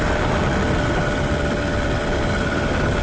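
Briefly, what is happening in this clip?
80cc two-stroke motorized bicycle engine running at a steady cruising speed.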